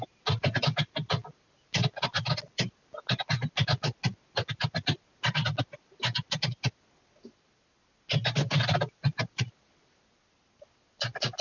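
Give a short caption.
Computer keyboard typing.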